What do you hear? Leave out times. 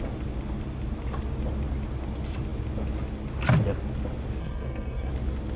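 Steady high-pitched chorus of insects such as crickets.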